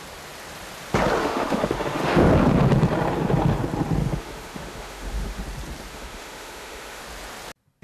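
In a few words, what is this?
thunderstorm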